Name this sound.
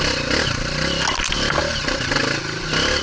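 dirt bike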